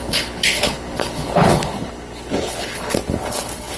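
Handling noises of plastic fish bags on a wooden workbench: crinkling plastic and a string of short clicks and knocks, the loudest about one and a half seconds in.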